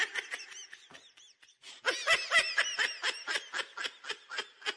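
High-pitched laughter: a quick run of short laughs, about four or five a second, faltering about a second in and then coming on stronger.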